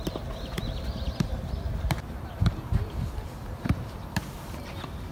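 A soccer ball being kicked and bouncing on grass: a string of irregular sharp thuds, roughly one or two a second.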